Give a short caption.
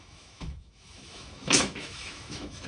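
Two short knocks on a workbench.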